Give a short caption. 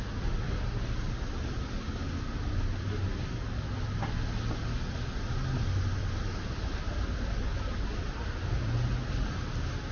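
Steady low rumble of city road traffic.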